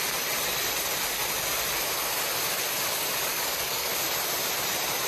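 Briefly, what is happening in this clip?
Backyard pool water features running: arcing deck jets and a waterfall spout splashing into the pool, a steady rush of falling water.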